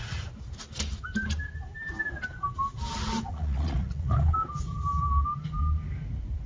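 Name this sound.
human whistling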